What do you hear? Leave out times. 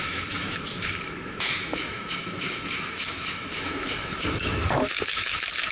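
Airsoft guns firing rapid single shots in an indoor hall.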